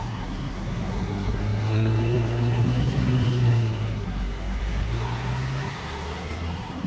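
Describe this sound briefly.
Street traffic: a motor vehicle passing close by.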